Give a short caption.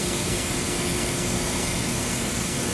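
Amtrak passenger train sounds at a station: first a fainter passage with steady tones and a run of regular clicks.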